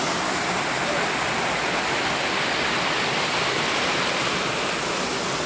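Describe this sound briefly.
Steady rushing of a waterfall and its rocky stream, a continuous even wash of water noise.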